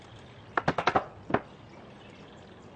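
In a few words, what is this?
impact driver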